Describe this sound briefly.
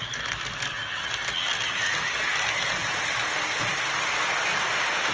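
Lionel O-scale Mickey's Christmas Train running on the track: a steady rolling rumble of metal wheels and motor.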